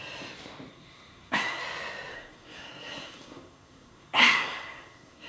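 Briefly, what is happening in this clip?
A woman's forceful breathing in time with exercise reps.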